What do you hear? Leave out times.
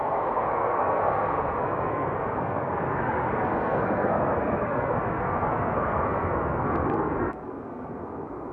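Airbus Beluga XL's twin Rolls-Royce Trent 700 turbofans at take-off power as it lifts off and climbs away.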